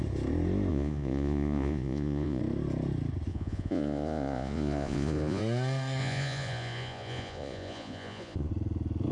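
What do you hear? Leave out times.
ZUUM CR300NC enduro motorcycle engine heard from on board, revving and labouring up and down under load on a steep off-road climb.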